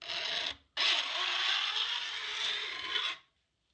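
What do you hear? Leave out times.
Single-cut mill bastard file scraping along the tops of a hand saw's steel teeth, jointing them level so none stand proud: a short stroke.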